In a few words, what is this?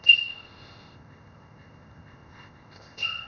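electric unicycle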